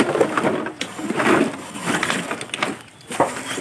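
Empty plastic bottles crackling and knocking together as they are handled and dropped into a woven plastic sack, with a sharp knock near the end.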